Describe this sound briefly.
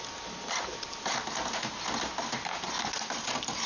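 All-in-one printer printing a page.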